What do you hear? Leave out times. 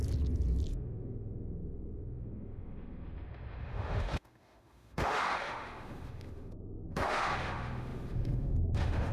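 9mm pistol shots.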